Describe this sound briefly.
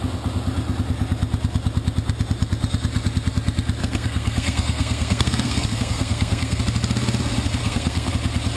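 2003 Honda CRF150F's air-cooled single-cylinder four-stroke engine idling steadily through its stock exhaust, a rapid, even pulse that runs smoothly.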